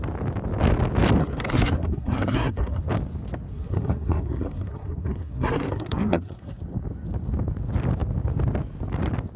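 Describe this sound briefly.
Footsteps walking on a park path and grass, with gusty wind rumbling on the microphone.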